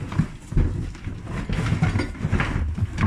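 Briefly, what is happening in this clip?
Metal CNC router parts (stepper motors, brackets, a power supply and wiring) clattering and rattling as they are tipped out of a cardboard box onto a wooden desk.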